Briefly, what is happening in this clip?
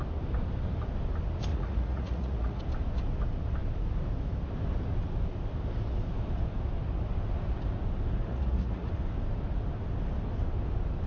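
Scania R450 lorry on the move: steady engine and road rumble.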